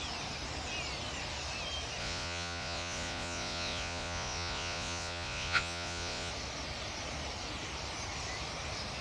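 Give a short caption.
A large flock of common starlings calling as it flies, heard as a faint chatter of many short whistles and squeaks over a steady low rumble.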